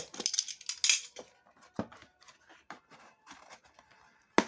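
Utility knife slicing through a cardboard box in short scratchy strokes, followed by a few sharp clicks or knocks, the loudest near the end.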